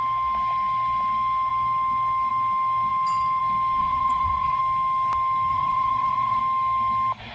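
NOAA Weather Radio 1050 Hz warning alarm tone played through a Midland weather alert radio's speaker: one steady, high-pitched tone that cuts off suddenly near the end. It signals that a warning, here a flash flood warning, is about to be broadcast.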